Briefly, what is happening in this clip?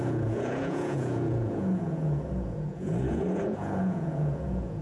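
Mitsubishi Montero Sport's turbodiesel engine revved again and again through an aftermarket turbo-back exhaust.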